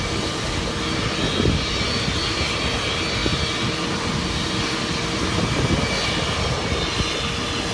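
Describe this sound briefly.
Jet airliner engines running, a steady whine with level tones over a constant rumble.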